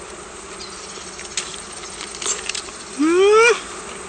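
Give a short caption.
Swarm of wild honeybees buzzing in a steady hum around their exposed comb.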